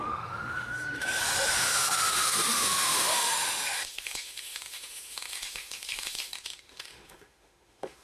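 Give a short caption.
A siren wails, its pitch falling.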